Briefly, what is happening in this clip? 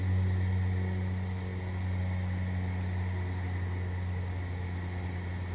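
Steady low electric hum of a cable winch drawing a small roller-coaster car slowly along its track toward the rise.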